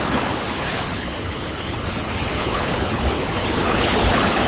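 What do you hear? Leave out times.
Sea waves washing onto the shore.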